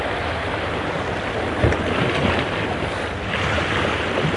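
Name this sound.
ocean waves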